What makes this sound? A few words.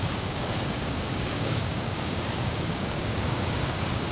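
rushing noise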